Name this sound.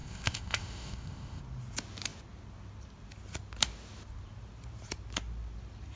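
trading cards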